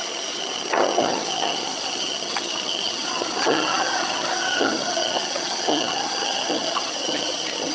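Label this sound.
insects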